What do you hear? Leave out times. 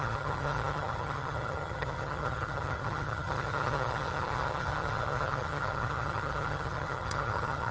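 Motorcycle riding along a road, its engine running steadily under a low rumble of wind on the microphone.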